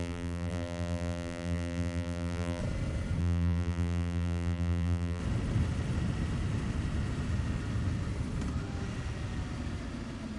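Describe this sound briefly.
Honda Transalp 700's V-twin engine running on the move, its pitch shifting with throttle and gear changes, over a steady low rush of wind and road noise.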